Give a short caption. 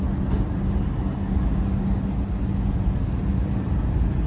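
Steady low rumble of a motor vehicle engine running nearby.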